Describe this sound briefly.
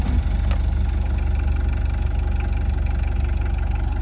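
A dashboard warning beeper beeps rapidly and a few clicks sound.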